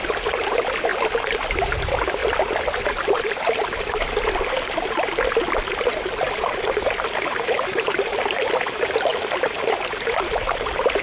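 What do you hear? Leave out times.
Water pouring steadily through a gap in a bamboo-screen fish trap into a woven basket, with a dense patter of many small fish leaping and splashing in the stream.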